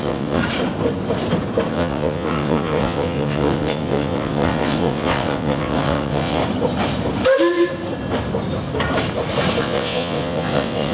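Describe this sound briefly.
Narrow-gauge 0-4-2T steam locomotive No. 7 'Tom Rolt' hauling a rake of empty four-wheeled coaches at low speed. The wheels clatter and click over the rail joints and pointwork, growing louder as the train draws past.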